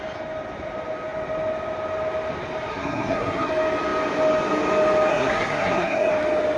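Pesa Elf EN76 electric multiple unit rolling slowly past along the platform, a steady whine over its running noise, growing louder as the train comes close.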